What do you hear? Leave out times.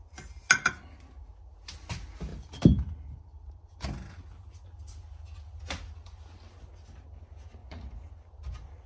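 Wooden kitchen cupboard doors being opened and shut.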